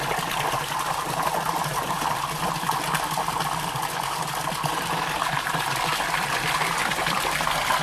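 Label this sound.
waterfall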